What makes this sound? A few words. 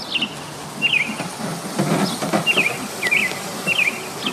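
bird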